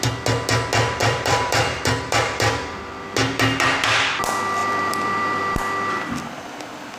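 Small hammer striking a thin sheet-steel pedal car wheel-arch panel in a quick run of blows, about five or six a second, then a shorter run. The last blow leaves the steel ringing for nearly two seconds.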